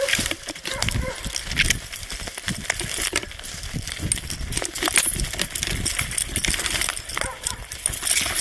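Grass and dry scrub rustling and scraping as someone pushes through dense brush on foot, with scattered knocks and one sharp, loud knock about five seconds in.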